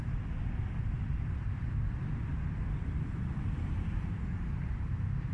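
Kawasaki KLX250's single-cylinder four-stroke engine running steadily at low revs, a constant low rumble with no revving.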